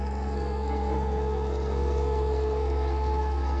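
Bedford 4.9-litre straight-six engine of a Green Goddess fire engine running steadily, a low drone with a steady higher hum over it.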